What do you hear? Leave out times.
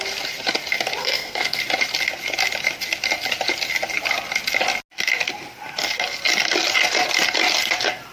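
A spoon scraping and stirring inside a plastic jug of lemon juice and pulp: a dense rattle of small clicks and scrapes in two spells.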